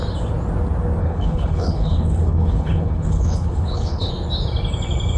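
Several birds chirping and calling, with a quick trill about four and a half seconds in, over a low steady background rumble.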